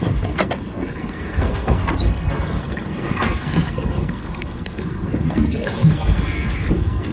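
Wind on the microphone and water against the hull of a small fishing boat at sea, with scattered light knocks and clicks.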